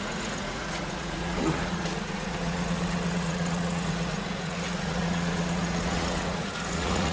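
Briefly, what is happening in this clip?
Jeep Wrangler YJ engine running at low revs as the 4x4 crawls slowly over a dirt mound.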